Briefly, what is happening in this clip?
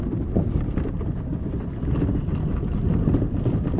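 Hecht 59399 electric ATV riding over a bumpy dirt road: tyre and road noise with frequent short knocks and rattles as the stiff suspension takes each bump, and wind buffeting the microphone.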